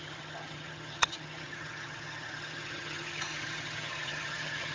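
A single sharp click of a putter striking a golf ball, with a short ring, about a second in, over a faint steady low hum.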